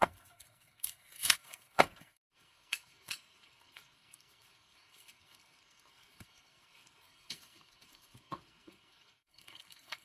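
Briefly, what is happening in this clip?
Water sloshing and trickling.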